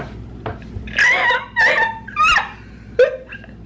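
A woman's high-pitched, shrieking laughter in several loud bursts from about a second in, then one short burst near the end.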